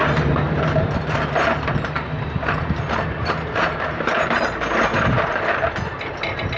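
Ratchet wrench clicking in short, irregular strokes, with metal clinks, as nuts are turned on a riding lawn mower's engine.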